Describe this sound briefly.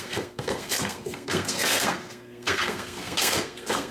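Packaging being handled.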